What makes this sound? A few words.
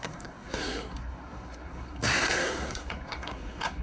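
ratchet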